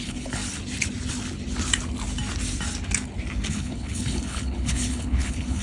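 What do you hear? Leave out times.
A person chewing a mouthful of soft noodles and rice with many small wet mouth clicks.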